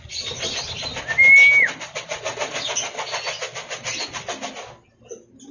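Racing pigeons at a loft landing board: a rapid fluttering rattle that stops about four and a half seconds in. About a second in comes a short, high whistled bird call that drops in pitch at its end, the loudest sound here.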